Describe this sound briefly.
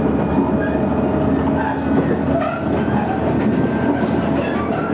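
KiHa 110 series diesel railcar running at speed, heard from inside the passenger cabin: a steady diesel engine drone under the rumble of the wheels on the rails.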